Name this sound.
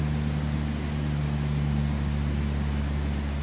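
vehicle engine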